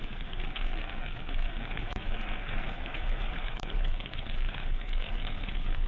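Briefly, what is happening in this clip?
Mountain bike riding fast down a dirt singletrack: a steady crackle of knobby tyres over dirt and forest debris, with many small clicks and rattles from the bike and a low rumble underneath.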